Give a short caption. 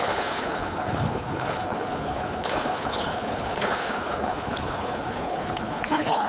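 Squash rally.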